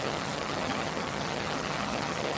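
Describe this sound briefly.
Rushing floodwater pouring over and around a concrete low-flow creek crossing that is being overtopped, a steady roar of turbulent water.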